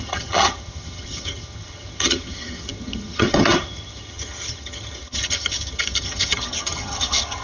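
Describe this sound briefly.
Metal handling on a rusty cast-iron meat grinder: pliers clicking and scraping on the pin at the crank-handle hub.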